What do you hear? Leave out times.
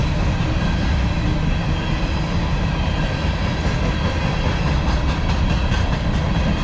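Empty steel coal hopper cars of a long unit freight train rolling steadily past, their wheels clicking in an even stream over the rail joints above a low steady rumble.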